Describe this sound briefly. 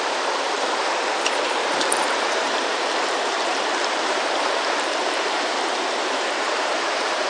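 Steady rush of a shallow river running fast over a gravel and cobble riffle, even and unbroken throughout.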